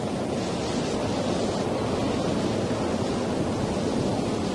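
A steady, even rushing noise like wind or distant surf, unchanging throughout, with no distinct sounds in it.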